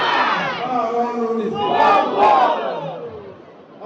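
A crowd of many voices shouting together in two loud waves, the second about two seconds in, then dying away near the end.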